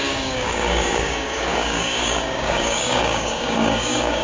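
Radio-controlled model helicopter flying overhead: a steady, pitched whine of its motor and spinning rotor blades.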